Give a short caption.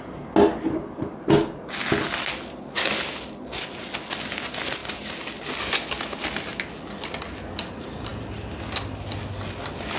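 Bubble wrap and plastic bags crinkling and rustling as they are handled and pulled off the parts, with a few sharp knocks and clatters of the parts being handled.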